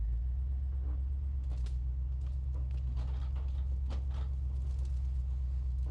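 Badger 6x6 off-road vehicle driving steadily, its engine giving a continuous low drone, with scattered clicks and knocks over it.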